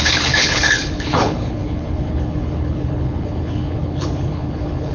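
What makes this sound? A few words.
cocktail shaker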